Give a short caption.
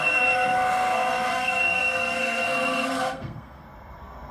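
Freight train of intermodal wagons passing close by, with a sustained high-pitched ringing of several steady tones over the rolling noise.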